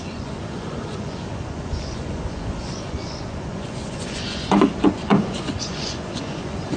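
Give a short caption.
Steel caliper drive keys being handled in a plastic tool case.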